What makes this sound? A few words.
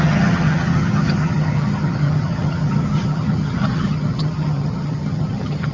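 vehicle engine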